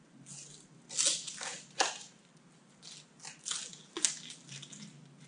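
Protective PVC plastic film being peeled off a steel shelf divider by hand: irregular crinkling and crackling of the plastic, with the sharpest crackles about half a second in and again past the middle.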